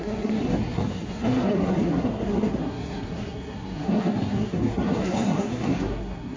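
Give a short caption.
Suburban electric train running along the track, heard from inside its vestibule: a steady rumble of wheels on rails with a low hum, and scattered knocks as the wheels pass over rail joints.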